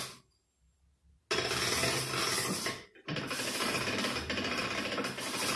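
Hand-cranked coil winding machine turning as copper wire is wound onto a stepped coil former for rewinding an electric motor: a steady mechanical rattle of gears. It stops for about a second shortly after the start, resumes, and breaks off briefly again about halfway through.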